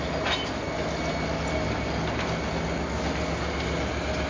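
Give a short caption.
Freight train of tank cars and boxcars rolling slowly past, its wheels clicking over rail joints.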